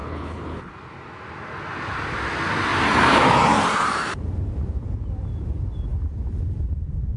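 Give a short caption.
BMW M440i's turbocharged inline-six engine in a series of track clips.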